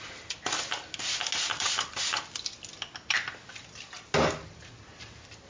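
Alcohol sprayed from a hand pump spray bottle onto soap foam in a quick run of short squirts, with one more about three seconds in, to knock the foam down. A single sharp knock a little past four seconds in is the loudest sound.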